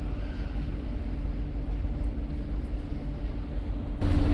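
Steady low drone of a container ship's machinery with a constant hum, mixed with rumbling wind on the microphone. It steps up louder about four seconds in.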